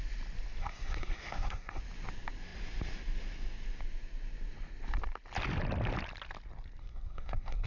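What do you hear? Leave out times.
Seawater sloshing and splashing around a surfboard as a surfer paddles by hand through small broken waves, close to the water. Irregular splashes of the paddling strokes run through it.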